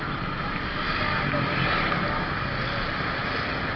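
Steady traffic noise at a wet junction: motorcycle and scooter engines idling and running past, a low rumble under an even hiss, with no sharp events.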